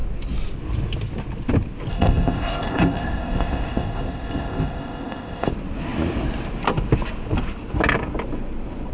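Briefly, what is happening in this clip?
Car heard from inside the cabin.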